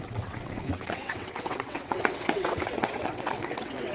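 A crowd walking on asphalt: many irregular footsteps and shoe clicks, with murmured voices in the background.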